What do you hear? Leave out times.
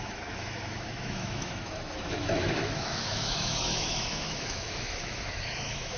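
City street ambience: a steady low hum of traffic.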